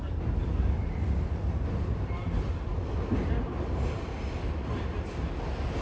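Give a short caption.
R46 subway train running at speed, heard from inside the car.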